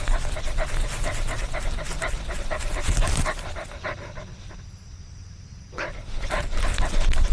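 A dog panting in a quick, even rhythm, which stops about four seconds in. Near the end come loud low rumbling and knocks.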